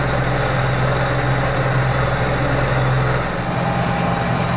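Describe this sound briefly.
Kearney & Trecker horizontal milling machine running, with two side-milling cutters on the arbor climb-milling both sides of a cast iron plate at once.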